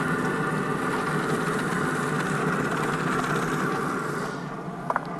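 Steady hum of a running Pit Boss pellet grill, with the hiss of eggs frying in a cast iron skillet. The sound eases off about four and a half seconds in, and two light clicks follow just after.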